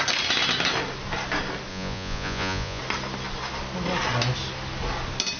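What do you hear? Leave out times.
Metallic clinks, clicks and rattles of a steel metal-cutting bandsaw blade being handled, the blade bent after jamming in the saw's guide bearings.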